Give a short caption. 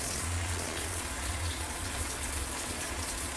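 Sliced onions and tomatoes sizzling steadily in hot oil in a wok.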